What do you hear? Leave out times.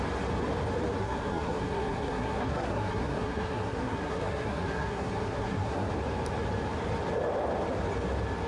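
Hankyu 8000-series electric train with Toshiba GTO-inverter drive, heard on board while running: a steady whine over the rumble of the wheels, with a few short bursts of wheel clatter over rail joints.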